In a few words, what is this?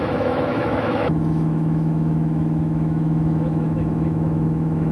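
boat engine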